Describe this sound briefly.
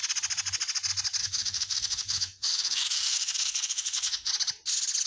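Nestling songbirds giving loud, raspy begging calls.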